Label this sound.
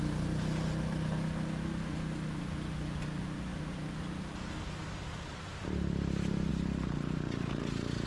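engine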